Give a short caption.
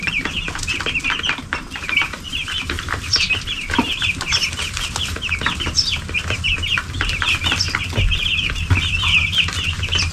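A flock of 10-day-old broiler chicks peeping continuously, many short high chirps overlapping.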